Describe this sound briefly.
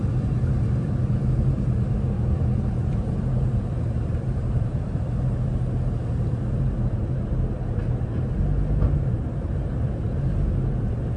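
1974 GMC Vandura van's engine running.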